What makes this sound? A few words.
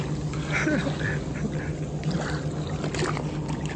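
splash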